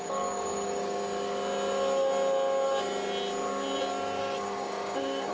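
Table-mounted router running at full speed, a steady whine of several tones, getting louder for about a second around one and a half seconds in as the bit cuts dovetails into a board held upright in a dovetail jig.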